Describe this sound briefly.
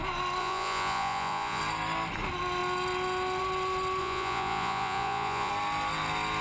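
2011 Holden Commodore V8 Supercar's 5-litre V8 engine heard from inside the cockpit, running hard on a lap. Its pitch climbs through each gear and drops at the gear changes and under braking, several times over.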